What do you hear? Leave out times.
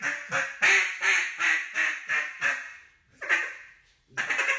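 Duck call blown in a series of quacking runs.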